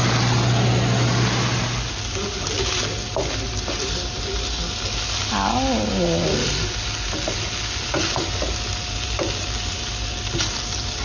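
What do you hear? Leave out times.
Shrimp fried rice sizzling in a frying pan as it is stirred with a spatula, with scattered clicks of the spatula against the pan.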